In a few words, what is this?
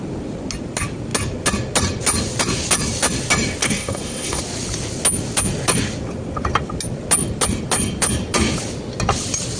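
hammer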